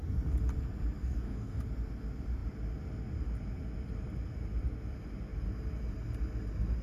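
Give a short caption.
Airliner cabin noise while taxiing: a steady low rumble of the jet engines at idle and the plane rolling along the taxiway, with a faint steady whine above it.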